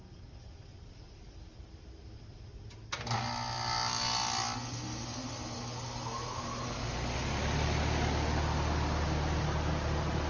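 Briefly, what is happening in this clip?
2010 ICP Tempstar heat pump finishing its defrost cycle. A low hum.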